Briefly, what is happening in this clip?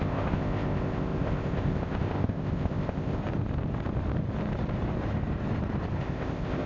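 Wind buffeting an action camera's microphone on a moving Honda Forza 350 scooter: a loud, steady rush of wind noise with the scooter's riding noise beneath it.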